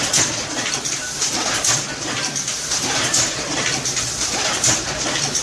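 Platen letterpress printing press running, a regular mechanical clack-and-whoosh about once every three-quarters of a second as it cycles through each impression.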